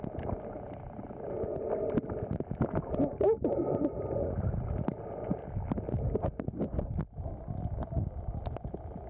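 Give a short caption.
Muffled underwater sound picked up by a submerged camera: a continuous low rumble and gurgling of water, with many small clicks and knocks.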